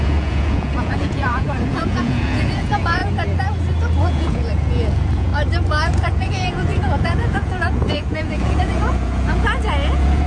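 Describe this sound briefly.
Steady low rumble of wind on the microphone and the running of a moving auto-rickshaw, heard from inside its open passenger cabin. Voices come and go over it.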